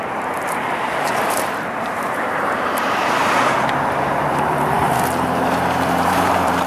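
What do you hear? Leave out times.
A motor vehicle's engine hum over a steady outdoor rush of wind and road noise.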